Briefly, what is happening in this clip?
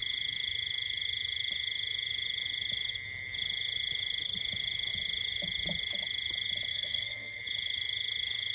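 Steady, high-pitched insect drone in two pitches.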